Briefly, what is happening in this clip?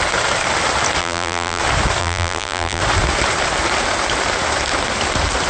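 Steady rain falling, with scattered individual drop hits and intermittent low rumbling.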